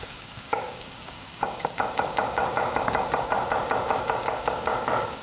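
Chef's knife chopping garlic on an end-grain wooden cutting board: a few single cuts, then from about a second and a half in a fast, even run of knocks, about seven a second, that stops near the end.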